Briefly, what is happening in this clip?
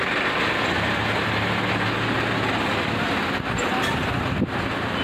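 Steady vehicle and engine noise.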